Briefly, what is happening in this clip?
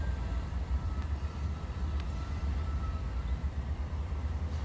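Decorated freight cars of the CPKC Holiday Train rolling past, a steady low rumble.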